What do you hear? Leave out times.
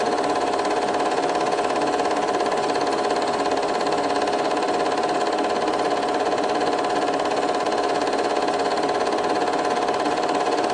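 8mm film projector running: a steady mechanical hum with a constant mid-pitched whine over hiss.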